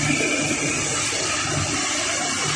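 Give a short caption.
Steady, loud rushing hiss of a spiral welded pipe mill's machinery running in the hall, even throughout, with a faint low hum underneath.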